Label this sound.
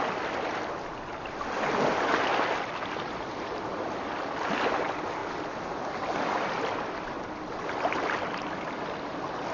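ocean waves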